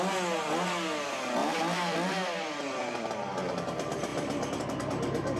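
A small engine revving up and down in quick pulses for about three seconds, then running on with a fast, even rattle.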